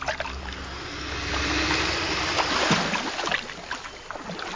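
Water sloshing and splashing around an alligator moving at the surface, swelling for a couple of seconds and then dying away.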